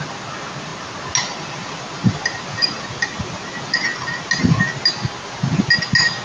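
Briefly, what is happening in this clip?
Metal teaspoon stirring tea in a porcelain cup, clinking irregularly against the sides with a light ring.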